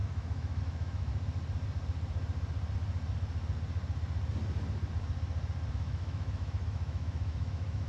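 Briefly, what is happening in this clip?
Amtrak GE Genesis diesel-electric locomotive running steadily.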